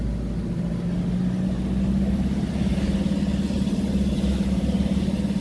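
Engine of the vehicle being ridden in, running with a steady low hum while driving along; it grows louder about one and a half seconds in.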